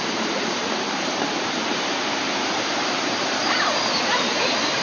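Steady rushing roar of a waterfall heard through the forest.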